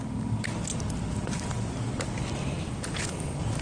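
Footsteps on stone paving: a few irregular light taps and clicks over a steady low outdoor rumble.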